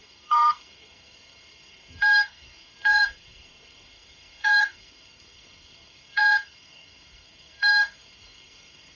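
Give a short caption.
Sendo S360 mobile phone keypad beeps as its buttons are pressed: about two dozen short, evenly pitched beeps at irregular intervals, some in quick succession.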